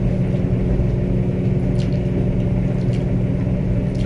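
Chewing and wet mouth sounds of someone eating spaghetti, over a steady low hum, with a few faint clicks.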